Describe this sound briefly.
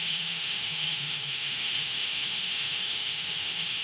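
Water jet from an IPX6 test chamber's nozzle spraying steadily inside the stainless-steel enclosure, a continuous loud hiss, with the steady low hum of the chamber's water pump underneath.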